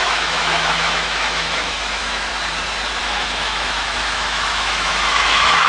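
Steady hiss with a faint low hum; then, from about four and a half seconds in, an OO-gauge InterCity 125 (HST) model train running on the track, its motor and wheels growing quickly louder as it approaches.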